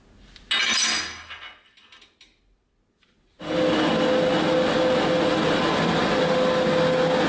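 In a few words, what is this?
belt grinder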